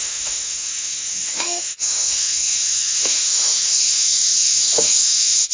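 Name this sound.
spoon stirring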